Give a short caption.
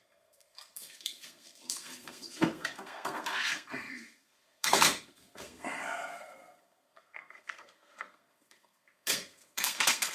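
Stiff copper 12-gauge electrical wires of a 12-3 cable being bent and curled up by hand: irregular scraping and rustling, broken by sharp clicks and knocks.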